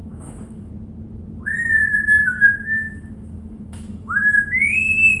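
African grey parrot whistling two short phrases, each sliding up at the start and then stepping down through a few held notes, with a sharp click just before the second phrase.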